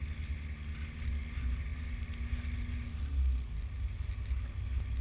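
Low, uneven rumble of a vehicle driving along a wet road, heard from the moving vehicle, with a steady hiss over it.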